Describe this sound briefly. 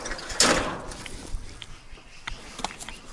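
Repeated metal clanks and rattles from a gas barbecue grill being taken apart by hand, its sheet-metal housing and burner parts knocking together.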